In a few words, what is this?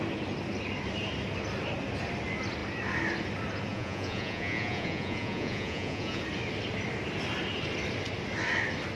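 bird calls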